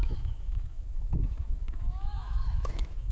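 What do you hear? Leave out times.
Tennis rally on an outdoor hard court: repeated sharp knocks of the ball being struck by rackets and bouncing, with footfalls on the court. Under them runs a loud, uneven low rumble.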